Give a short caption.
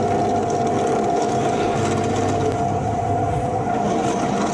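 Drill press motor running steadily with a constant whine while countersinking pilot holes in MDF battens.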